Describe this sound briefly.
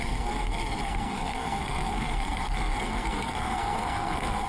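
Bicycle rolling along a gravel trail: a steady low rumble of tyres and ride vibration.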